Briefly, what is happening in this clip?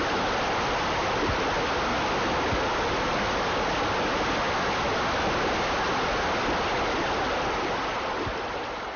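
Steady rush of falling, splashing water from pool waterfalls and a spa spillover.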